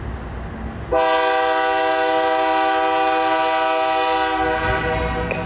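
Air horn of an approaching Canadian Pacific freight locomotive sounding one long blast of several chime notes. It starts about half a second in, lasts about three and a half seconds and cuts off, over the low rumble of the train.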